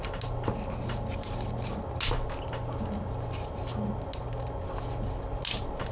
Sound effects > Objects / House appliances
A small-medium twig breaks.